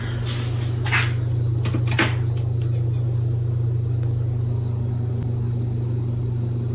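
A steady low hum throughout, with a short brushing hiss about a second in and a single sharp clink about two seconds in.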